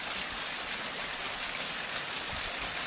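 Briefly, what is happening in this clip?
A three-tiered waterfall about 72 m high, its water falling steadily into the plunge pool: an even, unbroken rushing hiss, bright and high.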